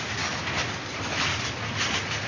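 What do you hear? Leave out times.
Loaded BOXN open freight wagons rolling past close by: a continuous rumble of wheels on rail.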